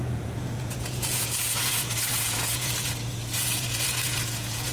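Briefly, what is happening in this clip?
Thin plastic packaging bags crinkling and rustling in irregular bursts as hands unwrap them. A faint steady low hum runs underneath.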